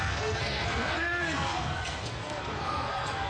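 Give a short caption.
Basketball game in a large hall.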